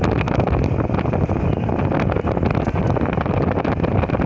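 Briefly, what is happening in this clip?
Wind rushing and buffeting over the microphone of a moving motorcycle, with the bike's engine and road noise beneath.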